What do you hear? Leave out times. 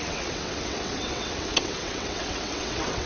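Steady high-pitched drone of insects.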